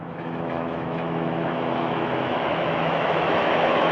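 Airbus A320's CFM56 jet engines running with a steady hum, growing steadily louder.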